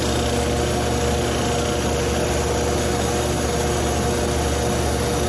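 1953 Fedders window air conditioner running, its compressor and blower fan together: a steady low hum under an even whir of moving air.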